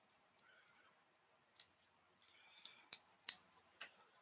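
Plastic Bakugan figure's hinged parts clicking as they are folded into ball form: a run of sharp clicks from about one and a half seconds in, the loudest one about three seconds in.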